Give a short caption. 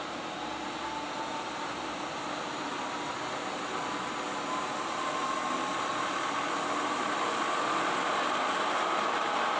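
Spindle of a Chevalier 3 hp vertical milling machine running with no load while its variable-speed drive is turned up: a steady whine that slowly rises in pitch and grows louder.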